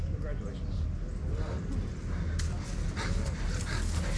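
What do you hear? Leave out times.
Outdoor beach ambience: a steady low rumble of wind on the microphone under faint, distant voices.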